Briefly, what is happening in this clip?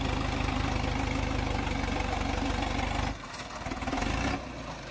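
Sonalika DI 750 tractor's diesel engine labouring under load on a steep climb.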